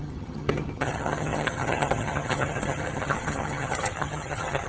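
Pot of gukbap (pork and sundae soup) heating on the stove, a steady dense crackle of small bubbles that starts about a second in.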